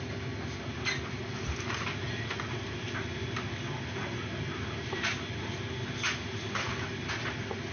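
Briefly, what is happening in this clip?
A steady low hum with several fixed pitches, with scattered light clicks and taps as a glass and straw are handled.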